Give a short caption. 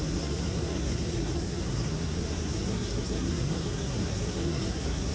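Helicopter in flight heard from inside the cabin: loud, steady rotor and engine noise with a deep hum and a faint high whine that hold unchanged throughout.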